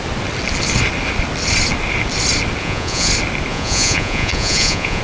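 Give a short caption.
Fly line being pulled by hand in about eight short, evenly spaced strokes, each a brief hissing rasp of line running through the rod's guides and fingers.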